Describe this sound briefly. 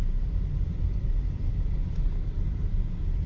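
A car driving along a street: a steady low rumble of engine and road noise.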